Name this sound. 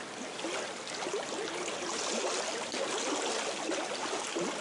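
lake waves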